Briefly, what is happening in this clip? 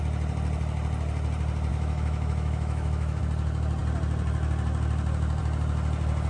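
Inboard diesel engine of an abra (a wooden water taxi) running steadily under way, a constant low drone.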